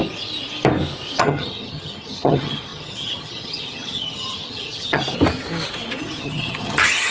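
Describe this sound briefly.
A few sharp knocks as the old knife and its wooden handle are handled on a wooden workbench.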